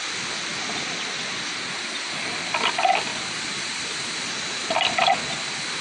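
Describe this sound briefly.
Two young water buffalo fighting head to head.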